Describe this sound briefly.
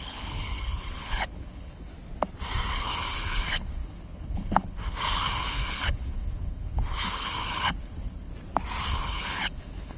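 Knife blade drawn again and again across 600-grit wet/dry sandpaper glued to a wooden board, sharpening the edge.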